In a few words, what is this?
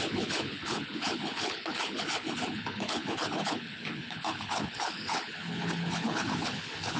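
sandpaper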